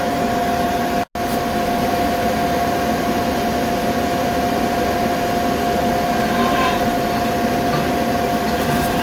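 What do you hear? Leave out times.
Steady machine hum with one constant tone, broken by a few faint clicks.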